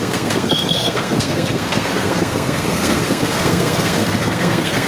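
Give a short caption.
Roadside street noise with traffic, mixed with hot oil sizzling in a large wok (kadai) as masala vada fritters deep-fry; a few sharp metal clicks.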